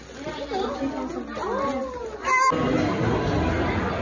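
Young children's voices babbling and chattering, with a short, loud, high-pitched squeal about two and a half seconds in. Then the sound cuts abruptly to the steady hubbub of voices in a busy restaurant.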